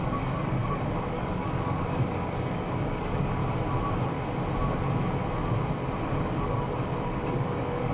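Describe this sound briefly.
Box truck cruising at highway speed, heard from inside the cab: a steady engine drone with road and wind noise and a faint steady hum, with no changes.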